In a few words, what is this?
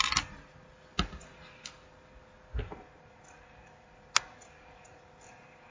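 Lego bricks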